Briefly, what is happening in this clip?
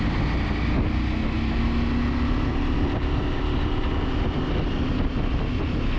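KTM 890 Adventure's parallel-twin engine running under way, its pitch rising and falling with the throttle, under a heavy low wind rumble on the microphone.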